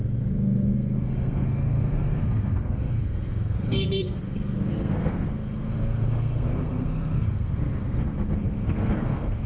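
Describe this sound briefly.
Motorcycle engine pulling hard through the gears, its pitch dropping at each upshift and climbing again, with wind rushing over the microphone.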